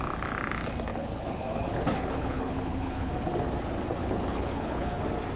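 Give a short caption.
Diesel engine of a heavy truck tractor running under light load, its pitch rising and falling as the rig slowly maneuvers a long loaded log trailer.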